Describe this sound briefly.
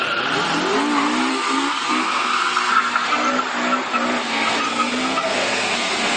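Detroit Diesel 8V92 two-stroke V8 diesel in a semi-tractor, its pitch rising and falling as it is revved.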